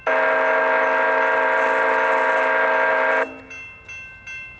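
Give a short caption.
Locomotive air horn of an approaching freight train blowing for the crossing: a run of long blasts broken by short ones, several notes sounding together as a chord.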